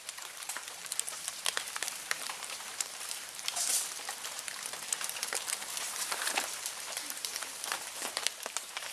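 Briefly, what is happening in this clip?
Irregular light crackling and rustling of dry leaf litter and tent nylon.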